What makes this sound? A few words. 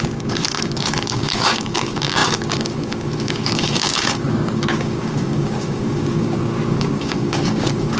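foil wrapper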